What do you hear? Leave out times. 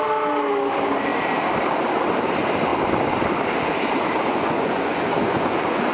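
A diesel-hauled express passenger train passing through a station at speed.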